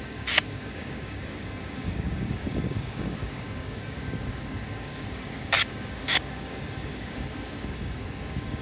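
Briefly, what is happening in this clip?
Steady low rumble of a ship under way.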